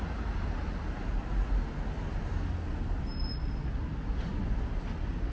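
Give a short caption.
Road traffic: a vehicle engine running.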